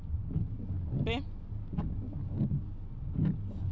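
Car engine running with a steady low rumble, heard from inside the cabin.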